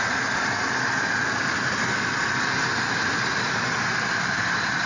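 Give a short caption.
2004 Chevrolet Silverado 1500 pickup engine idling steadily under an open hood, with a steady high whir over the low engine note.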